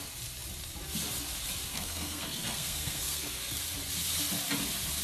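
Ground beef burger patties sizzling steadily on the hot grate of a ceramic kamado charcoal grill as they are flipped with a slotted metal spatula, with a few light clicks of the spatula against the grate.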